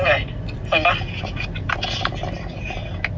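Short snatches of sound from a mobile phone's small speaker and a few light clicks, over the steady low hum of a car cabin.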